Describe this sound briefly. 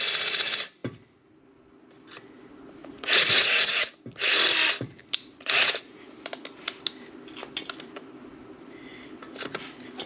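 Milwaukee power drill running a 7/16-inch bit into a cast-iron engine block.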